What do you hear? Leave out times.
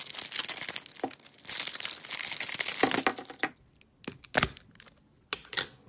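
Sticky slime squished under a hand, giving scattered small clicks and pops.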